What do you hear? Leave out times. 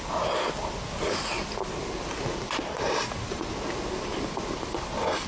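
Close-miked mouth sounds of eating soft cream-frosted cake from a spoon.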